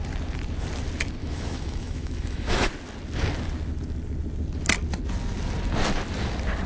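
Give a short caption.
Spinning rod cast and reel worked by hand.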